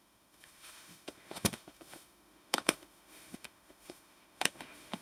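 Blue plastic Blu-ray case being handled and set down, giving a few sharp plastic clicks: one, then a quick pair, then one more.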